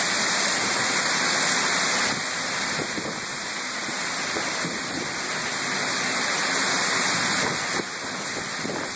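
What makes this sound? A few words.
rain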